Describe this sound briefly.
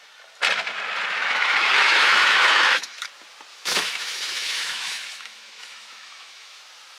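Ski-jumping skis hissing down the inrun track, growing louder with speed and cutting off suddenly at takeoff.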